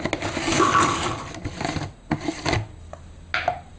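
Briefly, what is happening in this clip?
Plastic container lid being pried and worked open by hand.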